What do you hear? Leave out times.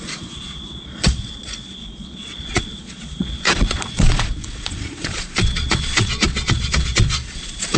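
Steel spade chopping and scraping into dry, grassy soil and roots at the rim of a pit, an uneven run of crunches and knocks.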